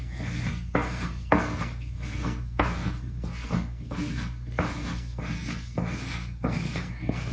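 Crayon drawing quick circles on paper held on a clipboard: a faint rubbing scratch that repeats roughly every half second, one stroke per circle.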